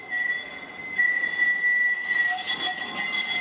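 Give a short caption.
Tram wheels squealing against the rails.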